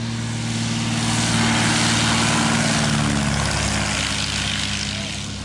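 Single-engine light propeller plane's engine and propeller running at takeoff power on its takeoff roll across a dirt field, a steady drone that grows loudest as it passes close and then slowly fades as it moves away.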